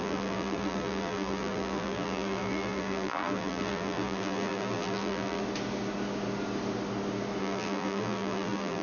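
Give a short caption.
A steady low machine hum.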